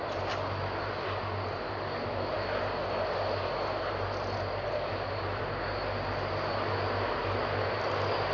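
Transall C-160D's twin Rolls-Royce Tyne turboprop engines and propellers running as the aircraft rolls along the runway: a steady, dense drone with a low hum underneath, growing a little louder toward the end.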